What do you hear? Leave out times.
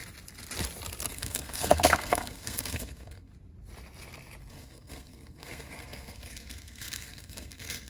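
Plastic sheeting crinkling and sharp clicks of stone knocking on stone as rocks are set down on a pile.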